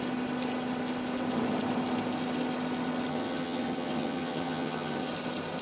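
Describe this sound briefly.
Steady hiss and machine hum from an automatic GTAW (TIG) pipe-welding station working on carbon steel pipe.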